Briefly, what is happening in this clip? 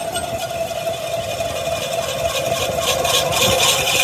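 Metal-turning lathe spinning a small steel wheel rim while a cutting tool shaves it.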